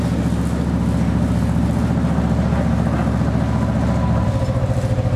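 Engine of the narrow-gauge diesel locomotive Walrus running steadily, its note dropping to a slower, more pulsing beat about four and a half seconds in.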